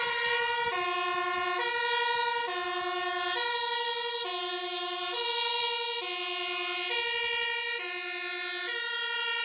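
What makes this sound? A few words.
siren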